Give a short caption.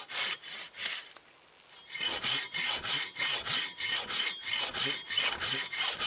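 Silky Katana Boy folding saw cutting through a living maple trunk.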